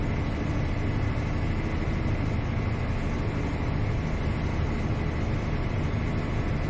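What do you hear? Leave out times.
Tractor engine running steadily under load, heard from inside the cab, a constant low drone with a faint steady high whine over it.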